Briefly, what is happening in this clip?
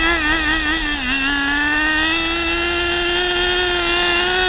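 Tamiya TG10 Mk.1 radio-controlled car's small two-stroke glow (nitro) engine running at a high, steady buzz.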